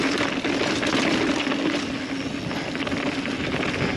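Mountain bike clattering over rough rock: a sudden burst of knocks and rattles right at the start, then continued rattling over a steady rolling rush.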